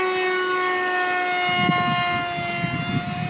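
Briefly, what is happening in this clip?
Electric motor of a radio-controlled F-18 model jet whining in flight overhead: one steady high tone that slowly drops in pitch, with a few soft low thumps.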